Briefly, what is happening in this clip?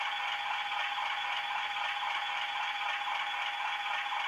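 Diesel engines idling, played by the DCC sound decoders of several OO gauge model locomotives (Class 37, Class 50 and Class 66) through their small speakers, with no bass.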